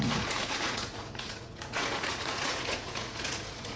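Plastic bag crinkling and crackling in irregular bursts as it is handled and squeezed open.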